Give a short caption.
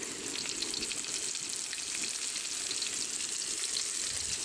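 Whole striped red mullet frying in hot oil in a wok.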